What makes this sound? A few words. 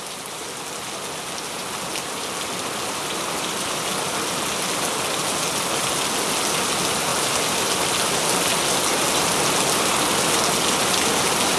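rain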